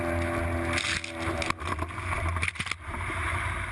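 A steady motor hum over noise, with its steady tones dropping out about a second in, then several sharp knocks between one and a half and two and a half seconds in.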